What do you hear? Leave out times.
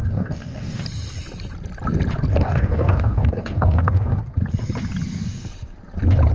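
Scuba diver breathing underwater through a regulator: a short hiss of inhaled air.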